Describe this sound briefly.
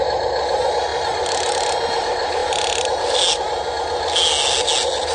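Radio-controlled model excavator at work: its small electric motors make a steady whine while the bucket scrapes and clatters through soil and gravel.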